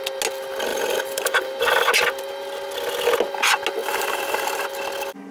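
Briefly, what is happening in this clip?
Coarse sandpaper scraping around the inside of a painted steel bush-carrier bore, roughening it to take a polyurethane bush, in uneven strokes with a few sharp clicks and knocks of the metal parts.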